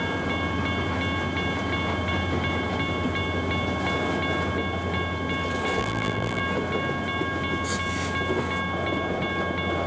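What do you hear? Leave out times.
Freight train cars rolling steadily past at close range, with several steady high-pitched squealing tones held throughout over the running noise of the wheels and cars.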